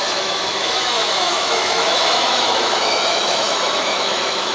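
Forklift running as it is driven, a steady loud whooshing mechanical noise.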